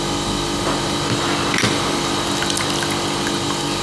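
Brewed green tea trickling steadily out of a lidded porcelain tasting cup through the gap under its lid into the tasting bowl, with a single light click a little under two seconds in.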